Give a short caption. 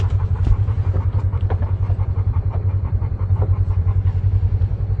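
Side-by-side UTV engine running as it drives slowly along a dirt trail.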